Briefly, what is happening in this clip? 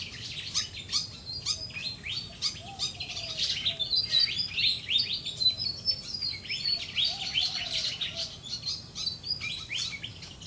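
Many small birds chirping in dense, high-pitched bursts that swell and fade in waves.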